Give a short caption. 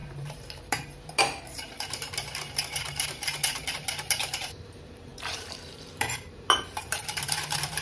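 Wire whisk beating thin gram-flour batter in a stainless steel bowl: rapid rhythmic clicking and scraping of the wires against the metal, with a few short pauses.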